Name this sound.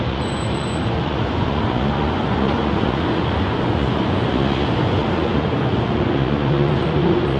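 traffic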